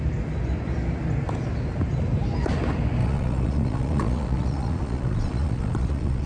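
Tennis rally: rackets striking the ball back and forth. A sharp, loud pop from a close racket hit comes about halfway through and another near the end, with fainter pops of hits and bounces from the far side of the court between them.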